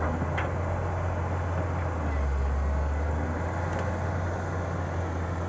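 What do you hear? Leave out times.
Samsung wheeled excavator's diesel engine running steadily under load while the machine digs and dumps soil.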